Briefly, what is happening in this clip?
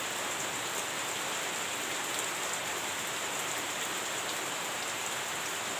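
Heavy rain falling steadily, an even hiss with scattered ticks of drops landing.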